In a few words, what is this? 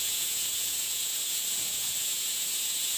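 pressure cooker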